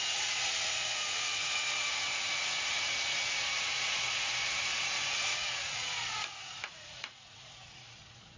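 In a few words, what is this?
electric drill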